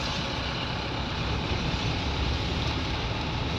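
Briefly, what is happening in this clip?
Steady running noise of a vehicle heard from inside the cab.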